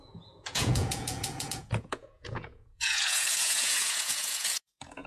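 A knife chopping quickly on a wooden cutting board, a rapid run of strokes followed by a few slower cuts. Then eggs and ham sizzling in a frying pan for nearly two seconds, cut off abruptly.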